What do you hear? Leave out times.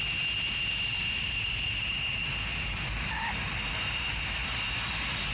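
Jet airliner engines running with a steady high-pitched whine over a rushing noise.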